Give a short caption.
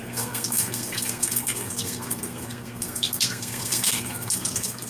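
Bucket bath: water scooped with a plastic dipper and poured over a person, splashing in repeated, irregular pours.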